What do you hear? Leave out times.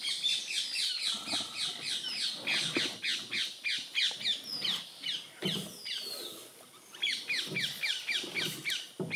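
Birds calling.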